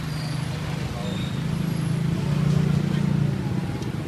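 Street traffic: a vehicle engine running close by, swelling louder about halfway through and easing off near the end, over a background of people talking.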